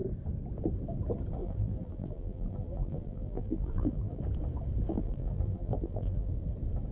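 Wind rumbling on the microphone, with small waves slapping irregularly against a kayak's hull.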